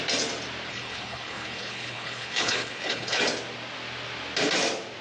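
A handheld power tool run in short bursts, three times, each time in a quick pair, over the steady hum of a shop fan.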